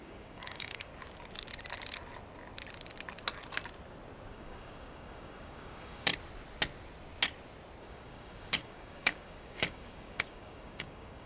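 A few short rough scraping bursts, then a steady series of sharp clicks, about two a second.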